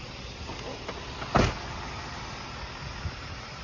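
The cab door of a 2018 Isuzu FRR truck is swung shut with a single loud clunk about one and a half seconds in, over a steady low rumble.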